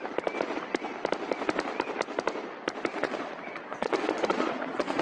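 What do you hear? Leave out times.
Aerial fireworks going off in a dense crackling barrage: many rapid pops and cracks, one on top of the next.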